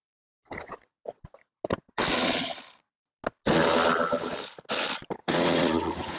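Cordless electric ratchet whirring in three bursts of a second or so each as it backs out the bolts of a truck cab's roof grab handle, after a few short handling clicks.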